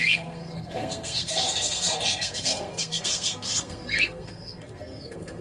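Lovebirds calling: two short shrill chirps, one near the start and one about three and a half seconds in, with a stretch of rapid scratchy chattering between them.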